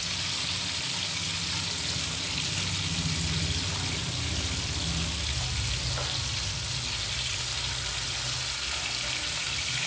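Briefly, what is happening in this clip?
Marinated chicken pieces sizzling steadily as they shallow-fry in hot oil in a frying pan, with a few faint clicks.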